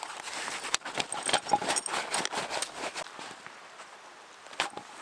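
Rustling and light clinking of camp gear and food being handled, dense over the first three seconds, then a few sharp knocks near the end.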